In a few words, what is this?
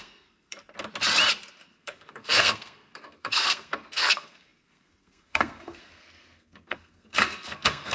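cordless driver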